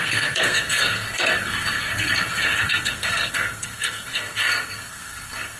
contact microphones on the fence that is in the forest
28 February, 14:55